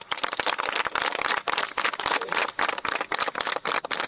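A crowd of children clapping their hands in dense, rapid applause.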